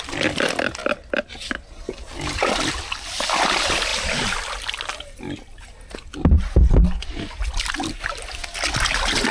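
Splashing and sloshing in shallow, muddy water as fish are caught by hand. There are several heavy thumps about six and a half seconds in.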